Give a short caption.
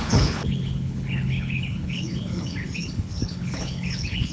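Birds chirping: many short, high calls, repeated and overlapping, over steady background noise.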